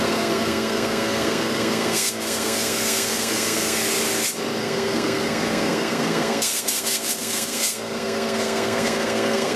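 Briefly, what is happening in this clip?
Honda four-stroke outboard motor running steadily.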